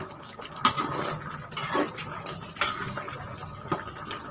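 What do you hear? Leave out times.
Sour soup simmering and bubbling in a large pan.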